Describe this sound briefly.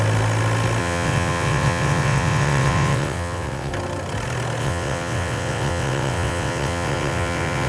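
Audi A4 B8 2.0 turbo-diesel inline-four engine running, its revs rising and falling several times.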